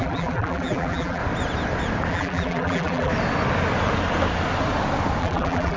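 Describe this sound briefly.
Large crude oil tanker passing close by.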